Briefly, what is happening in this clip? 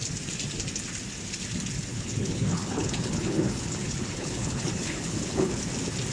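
Steady rain hiss.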